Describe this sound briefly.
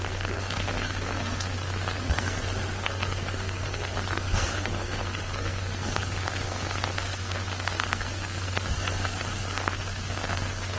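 Steady hiss of rain mixed with steam escaping from a C11 tank steam locomotive, over a steady low hum, with a few light clicks.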